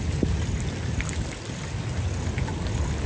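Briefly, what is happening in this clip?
Outdoor ambience during a silent pause: a steady low rumble under a light even hiss.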